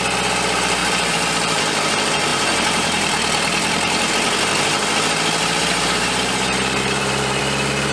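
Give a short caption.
Deutz four-cylinder diesel engine of a 2004 Woodchuck WC12A trailer wood chipper starting.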